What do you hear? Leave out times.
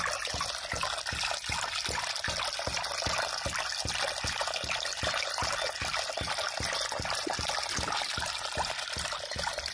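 Green & Carter Vulcan hydraulic ram pump running: water splashing out of its waste valve, with a quick, steady rhythm of knocks as the valve snaps shut on each pumping cycle.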